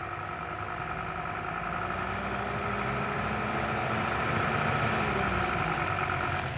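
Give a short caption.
Scania P230 box truck driving past.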